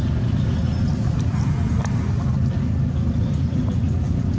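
Steady low rumbling noise, with a single sharp click about two seconds in.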